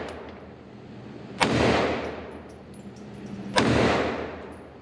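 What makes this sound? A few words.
pistol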